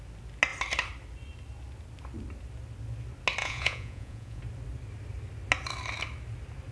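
Metal kitchen utensils clinking against a cooking pot: three short bursts of clinks a few seconds apart, over a low steady hum.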